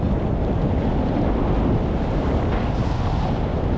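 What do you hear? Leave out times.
Wind buffeting the microphone while skiing fast downhill, a loud steady rush heaviest in the low end, with skis hissing over packed, tracked snow.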